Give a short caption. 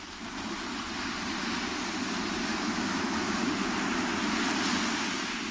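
Sea surf breaking on a beach.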